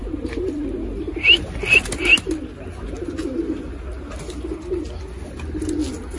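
Domestic fancy pigeons cooing together, a steady low burbling. About one and a half seconds in come three short, high, rising squeaks in quick succession.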